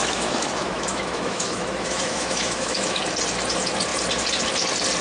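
Flour-coated chicken deep-frying in a pot of hot oil: a steady sizzle full of small crackles.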